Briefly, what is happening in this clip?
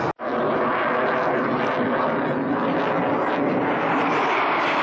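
USAF Thunderbirds F-16 Fighting Falcon fighter jets running loud and continuous overhead, with a sweeping, phasing rise and fall as the jets pass.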